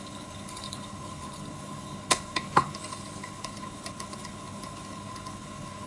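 A few small, sharp clicks and taps from handling tools and materials at a fly-tying vise: three close together midway, then lighter ticks, over a faint steady hum.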